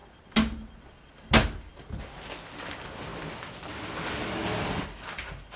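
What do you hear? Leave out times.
A large, heavy cardboard shipping box being handled.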